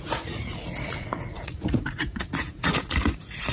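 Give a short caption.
Trading cards being slid and pushed into a clear plastic card holder, the card edges and plastic rustling and scraping.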